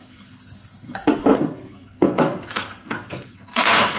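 Kitchen containers and utensils being handled and set down: a run of light knocks and clatters, with a louder, longer clatter near the end.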